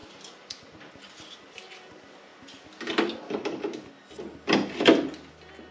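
Handling noise of cables and parts being moved and rubbed about on a workbench. A rustling scrape begins about two and a half seconds in, two louder rubs follow, and a sharp knock comes near the end.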